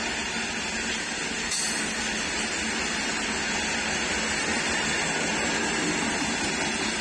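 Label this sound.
electric locomotive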